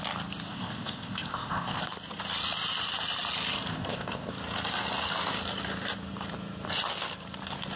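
New Bright 1/24 scale toy RC truck driving over dirt and gravel: its small electric drive whirs in two louder spells around the middle, with scattered crunching clicks from stones and twigs.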